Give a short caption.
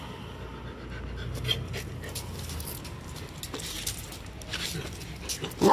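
Dachshund barking and yelping.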